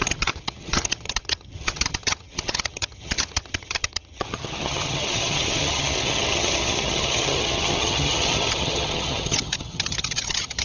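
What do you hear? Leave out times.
Ground fireworks fountain.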